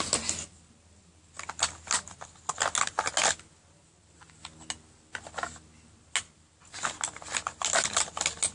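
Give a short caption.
Close-up handling of lipstick tubes and caps: irregular bursts of small plastic clicks and rustles, with short pauses between them.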